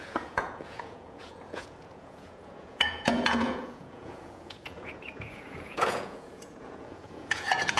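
Metal tongs and a stainless steel skillet clinking and clattering as mushrooms are handled in the pan: a scatter of sharp clinks, the loudest a ringing clank about three seconds in.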